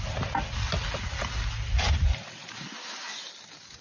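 Soil and hosta leaves rustling as gloved hands set a hosta clump into a planting hole, with a few sharp ticks about half a second, one second and two seconds in. A low rumble runs under it and stops a little past two seconds in.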